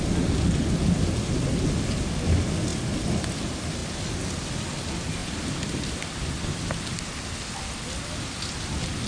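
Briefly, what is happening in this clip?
Thunder over steady rain.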